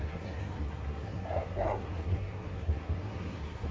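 Steady low rumble of convention-hall background noise, with a brief faint voice in the background about one and a half seconds in.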